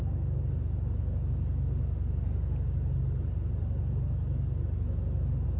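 A steady low hum or rumble that holds at one level throughout, with nothing else prominent.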